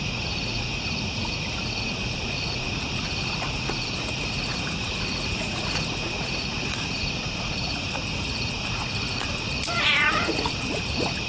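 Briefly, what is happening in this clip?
Night ambience of a steady chorus of crickets.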